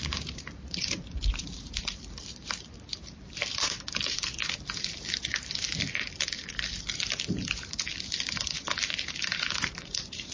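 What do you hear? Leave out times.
Soaked, mushy Bio Mio bio-soap being lathered into thick foam.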